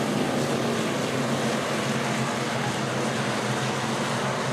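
A pack of hobby stock race cars running at speed around a dirt oval, their engines merging into one steady, loud drone.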